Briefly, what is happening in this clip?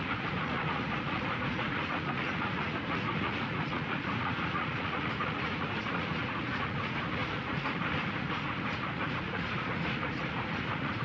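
Freight train hauled by Chinese QJ 2-10-2 steam locomotives running past: a steady rumble and hiss of the train with wagon wheels clicking over rail joints.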